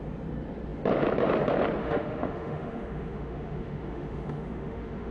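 A rapid string of sharp cracks and pops starting about a second in and dying away within about a second and a half, over a steady low hum.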